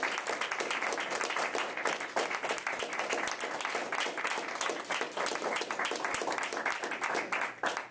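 Audience applauding with steady, dense clapping that stops about seven and a half seconds in.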